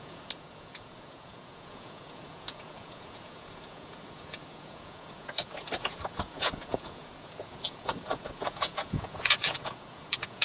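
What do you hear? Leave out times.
Hard plastic parts of a soap dispenser being cracked and nipped apart with pliers.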